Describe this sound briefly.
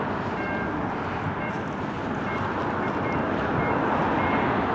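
Diesel locomotive horn of an approaching Norfolk Southern freight train.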